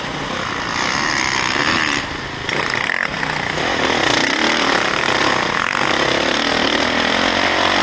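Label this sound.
dirt bike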